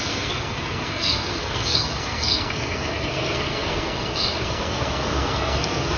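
Outdoor ambience: steady background noise with a small bird chirping briefly four times.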